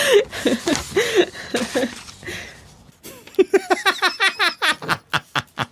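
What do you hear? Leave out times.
A person laughing: scattered laughs.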